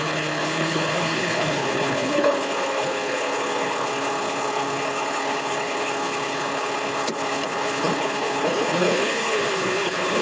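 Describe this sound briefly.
Off-road vehicle's engine heard from inside the cabin, with the footage sped up so it sounds high and whiny.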